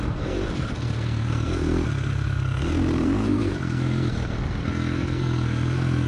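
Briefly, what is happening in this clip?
Dirt bike engine heard from the rider's chest, revving up and falling back again and again as the bike accelerates and shuts off through the corners, over a steady rush of wind and track noise.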